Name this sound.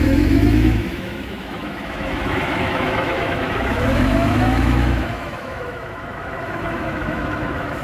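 bus engine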